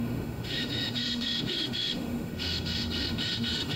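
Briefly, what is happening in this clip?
Chickadee calling.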